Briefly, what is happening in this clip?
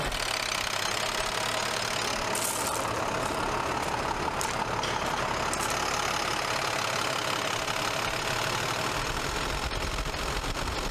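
International DT466 inline-six diesel engine idling steadily, heard close up at the open engine bay.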